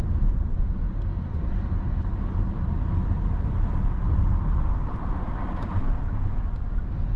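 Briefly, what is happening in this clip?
Car in city traffic.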